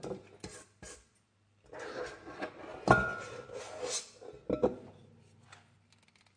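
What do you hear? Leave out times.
Stainless steel scoop scraping muffin batter from a stainless steel mixing bowl, with light knocks of metal on metal.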